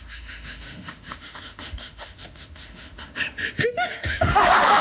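A woman laughing. At first she snickers quietly in quick, regular breaths. About four seconds in she breaks into loud, open laughter.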